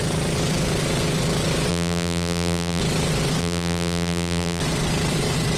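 Outrigger pump boat's engine running steadily and loud at cruising speed, heard from on board, with the rush of water and wind from the moving hull over it.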